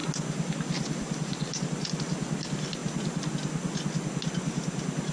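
Light, irregular clicks of the Benelli SuperNova shotgun's trigger assembly and bolt stop latch being handled and worked, about half a dozen small metal-and-polymer clicks over a faint background hum.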